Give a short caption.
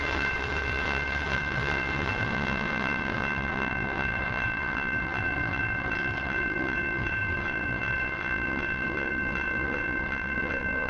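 Railway level-crossing warning bells ringing steadily in a fast repeating pattern as the crossing signals activate. A low rumble.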